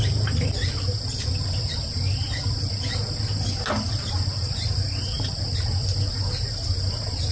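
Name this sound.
insects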